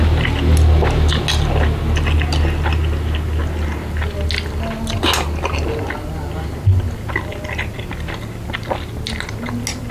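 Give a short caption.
Metal spoon and fork clinking and scraping against a glass bowl in sharp, irregular clicks, with chewing.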